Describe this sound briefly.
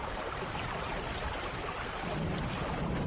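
Rainstorm.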